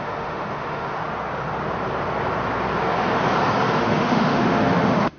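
Steady rushing outdoor background noise, slowly growing louder, that cuts off abruptly about five seconds in.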